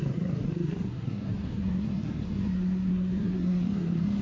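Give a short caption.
Steady low rumble of motor vehicle noise.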